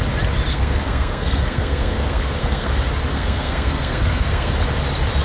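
Wind buffeting the microphone as an uneven low rumble, with a few faint, short bird chirps high above it and a single sharp click at the very end.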